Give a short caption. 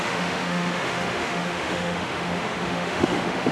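Ferry's engine droning steadily with a pulsing hum, over the wash of water and wind on the microphone.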